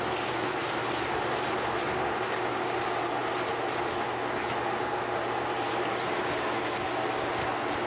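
An abrasive hand pad rubbing in quick, irregular strokes along the edges of spray-painted trim, wearing through the yellow topcoat so the black undercoat shows. The strokes stop a little before the end.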